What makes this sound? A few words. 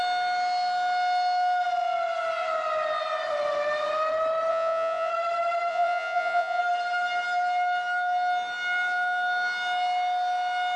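tornado siren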